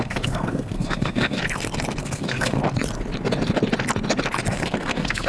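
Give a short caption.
Close-miked ASMR eating sounds.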